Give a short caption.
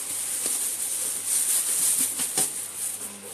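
Plastic carrier bag rustling and crinkling as raw chicken pieces are tipped and scraped into it from a metal tray, with a few sharp knocks.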